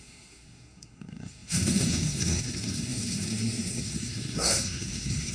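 Coleman 533 dual-fuel pressurised stove burner, nearly silent at first, then coming up about one and a half seconds in to a steady rushing hiss as it is turned up to full. The owner thinks the stove needs a service.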